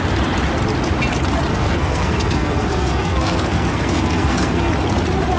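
Steady rain falling, with many small drops ticking throughout, over a low rumble.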